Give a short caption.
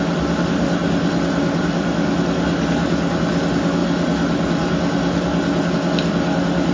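Steady low hum of room background noise, unchanging throughout.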